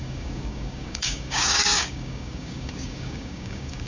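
Aikon F-80 compact film camera's mechanism: a sharp click a little over half a second in, then a brief whir of its film motor lasting about half a second.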